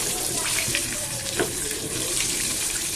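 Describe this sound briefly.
Battered chicken deep-frying in hot oil in an iron karahi: a steady sizzling hiss.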